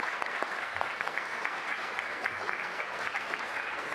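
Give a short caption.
Audience applauding after a performance.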